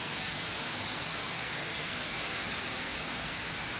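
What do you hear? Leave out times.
Steady rush of floodwater pouring into a flooded mine tunnel.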